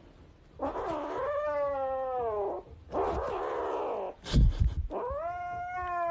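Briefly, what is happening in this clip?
Kitten yowling in long, drawn-out wails, four in a row.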